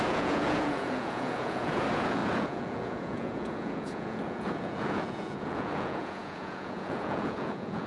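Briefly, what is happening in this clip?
Wind rushing over a bike-mounted action camera's microphone as a Honda RS125 motorcycle rides along.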